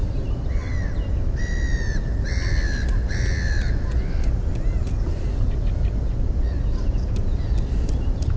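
A crow cawing four times in quick succession about a second in. Faint chirps of small birds and a steady low rumble go on underneath.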